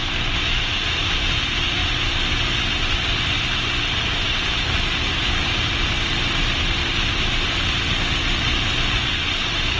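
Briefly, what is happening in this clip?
Motorcycle engine running at road speed, its pitch shifting a few times, under steady wind rush on a GoPro microphone.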